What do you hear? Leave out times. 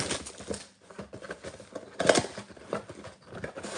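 Cardboard trading-card box being torn open and handled.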